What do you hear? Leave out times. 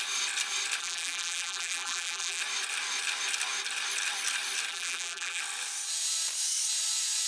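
A drill press running and drilling through a steel knife blade, its motor giving a steady whine.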